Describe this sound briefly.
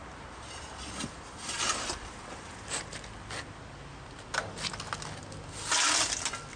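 Scattered short clatters and rattles of biochar chunks against a galvanized metal bucket and sieve.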